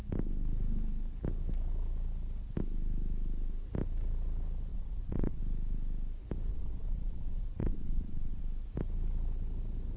Linden, Randburg, South Africa - My Purring Cat
Lying in Bed. My cat next to me. Primo EM172's to Sony ICD-UX512F.
7 August 2016, ~20:00